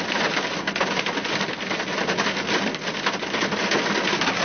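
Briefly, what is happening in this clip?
Hail and heavy rain pelting a car's windshield and body, a dense, steady clatter of countless small impacts heard from inside the car.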